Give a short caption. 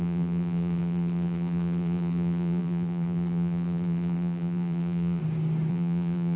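Steady cabin noise of an Airbus A320-200 taxiing, heard inside the cabin over the wing.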